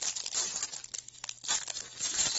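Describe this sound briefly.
Foil wrapper of a 2018-19 Upper Deck Artifacts hockey card pack being torn open and crumpled by hand.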